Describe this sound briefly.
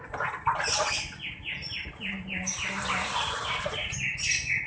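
Small birds chirping and trilling over and over: rapid series of short, high, falling notes, with a few brief pauses.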